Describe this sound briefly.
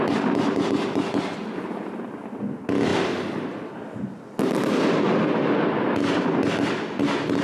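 A 126-shot fireworks cake firing a rapid, unbroken run of shots and bursts, with sudden louder volleys starting several times.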